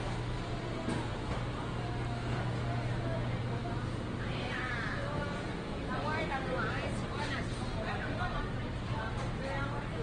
東興市場, Taichung City - Walking through the market
Walking through the market, Traffic sound, motorcycle
22 March 2017, 10:44